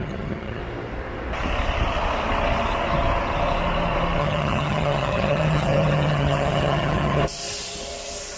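City bus at the stop: a steady running drone with a low hum that grows louder, then a short burst of pneumatic air hiss about seven and a half seconds in from its air brakes and door system.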